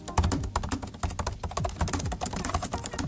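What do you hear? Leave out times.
Typing on the M1 MacBook Pro 13's scissor-switch Magic Keyboard: a rapid, irregular run of key clicks.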